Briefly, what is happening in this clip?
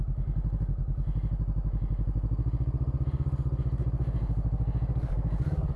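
Honda CB500X's parallel-twin engine running with a fast, even pulse as the motorcycle sets off and rides along a loose sand track.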